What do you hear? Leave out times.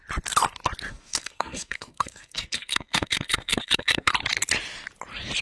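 ASMR mouth sounds made with the lips right against a microphone: a fast, irregular stream of wet clicks and crackles.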